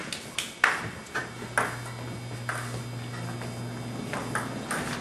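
Table tennis ball clicking off the paddles and table in a rally: sharp, irregular ticks with short gaps between them. A low steady hum comes in a little over a second in.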